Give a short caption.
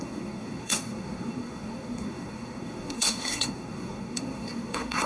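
Metal spoon clinking against dishes.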